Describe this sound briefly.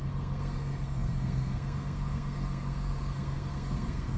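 A car's engine running at idle as the car creeps along slowly, heard from inside the cabin as a steady low hum.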